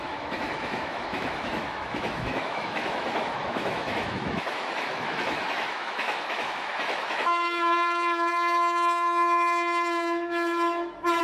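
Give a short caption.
Passenger train running on rails with a steady rumble and clatter of wheels.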